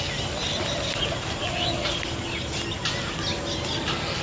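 Birds chirping and calling over a steady outdoor background hum, with a couple of sharp clicks about a half and one and a half seconds in.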